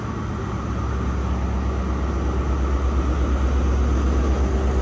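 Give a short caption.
A pair of Class 43 HST diesel power cars hauling a measurement train through a station.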